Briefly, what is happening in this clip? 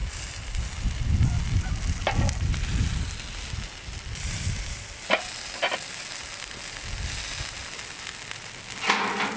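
Chicken sizzling on a steel grate over hardwood charcoal.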